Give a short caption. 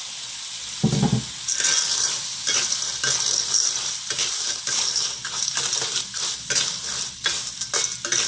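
Ginger and chili sizzling in oil in a steel wok, with a metal spatula scraping and tapping the pan.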